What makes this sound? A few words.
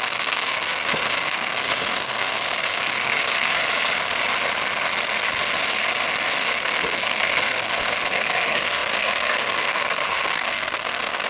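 firework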